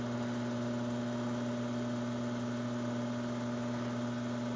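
Electric pottery wheel running with a steady, even motor hum.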